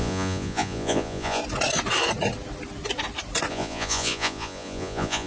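Scattered light metallic clicks and taps as a linear rail is handled and set against the aluminium extrusion frame of a 3D printer.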